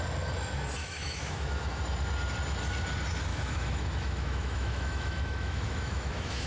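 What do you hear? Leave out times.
Norfolk Southern coal train passing at close range, with coal hopper cars rolling by behind the departing diesel locomotives. A steady low rumble runs under a thin, high, steady wheel squeal.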